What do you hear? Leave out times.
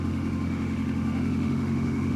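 Engine of a vintage John Deere 40 self-propelled combine running steadily at a constant speed, loud and even throughout.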